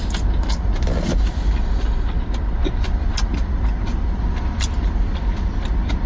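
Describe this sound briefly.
Steady low rumble of an idling truck engine heard inside the cab, with frequent short clicks and taps of wooden chopsticks on a plastic lunchbox tray and quiet chewing.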